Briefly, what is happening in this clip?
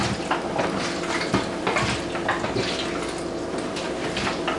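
Liquid stabilizer sloshing inside a hand-held film developing tank as it is turned over and over for agitation, with light knocks of the tank at each turn.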